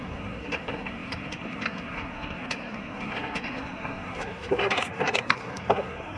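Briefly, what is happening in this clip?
Metal parts, bolts and hand tools clinking and rattling in a run of separate sharp clicks during assembly of a planer and its stand, over a steady background hum.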